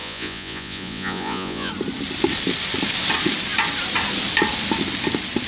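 Sliced onions and green chillies sizzling in hot oil in a large metal pot while being stirred with a long spoon. The sizzle swells about halfway through as the onions are turned, with a few scraping knocks of the spoon against the pot near the end.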